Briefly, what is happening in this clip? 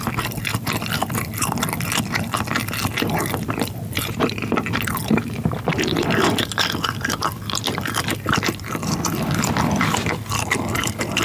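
Close-miked chewing of colored pull-apart string cheese, full of wet mouth clicks and smacks.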